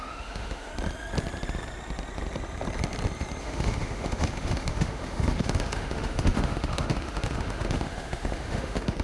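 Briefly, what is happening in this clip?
Onboard sound of a Redcat Volcano RC truck driving over gravel and grass: the motor and gears whine, rising and falling in pitch with the throttle, over a steady rattle of tyres and chassis on the rough ground.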